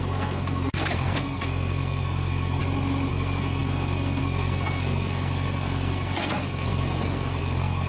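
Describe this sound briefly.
Diesel engine of a JCB 3DX backhoe loader running steadily, with a few sharp knocks over the top.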